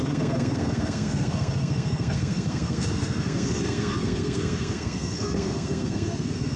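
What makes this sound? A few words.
engine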